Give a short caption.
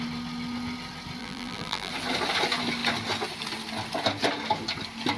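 Heavy diesel earthmoving machinery (a Komatsu bulldozer and a 5-ton dump truck) running under work, with frequent sharp knocks and clanks.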